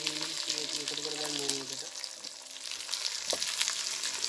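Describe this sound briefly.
Sliced chillies, onions, garlic and curry leaves sizzling and crackling in hot oil as a tempering fries.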